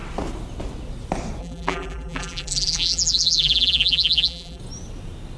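A songbird twittering: a loud, rapid run of high chirps lasting nearly two seconds from about halfway through. It is preceded by a few single short, sharp sounds about half a second apart.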